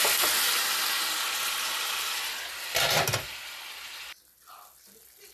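Apple pieces poured into hot buttery liquid in a pot on the stove, hissing and sizzling steadily. About two and a half seconds in there is one loud clunk, and a second later the hiss cuts off suddenly.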